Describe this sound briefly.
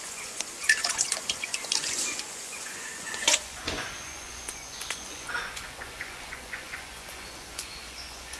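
Rosehip juice dripping and trickling with small splashes as a cheesecloth bag of pulp is squeezed by hand over a basin of juice.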